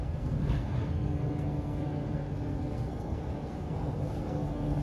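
MTR Q-Train running, heard from inside the passenger car: a steady low rumble with a steady hum over it.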